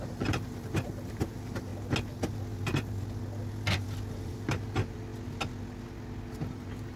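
Chopped chard leaves handled into a frying pan and stirred with a spatula, with a string of sharp, irregular knocks and taps against the pan, over a steady low hum.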